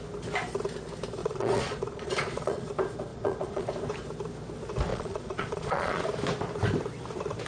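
Bottles and containers being handled in a kitchen cupboard: irregular light taps, clinks and rustles as they are moved about, over a faint steady hum.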